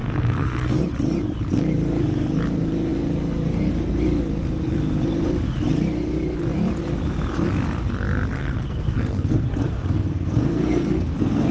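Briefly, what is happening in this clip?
KTM 950 Super Enduro's V-twin engine running hard, heard onboard, with the revs rising and falling as the bike is ridden.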